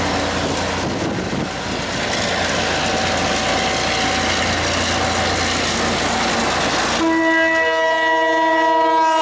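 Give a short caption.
KiwiRail DC-class diesel-electric locomotive hauling a container freight train, its engine and wheels rumbling steadily as it approaches.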